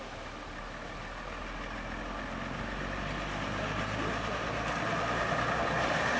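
Diesel railbus engine running under power as the single-car railbus approaches, getting steadily louder.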